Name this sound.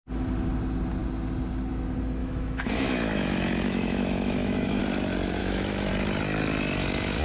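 chainsaw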